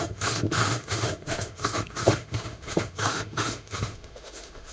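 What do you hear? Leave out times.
A round stone pounding and grinding walnuts in a wooden bowl.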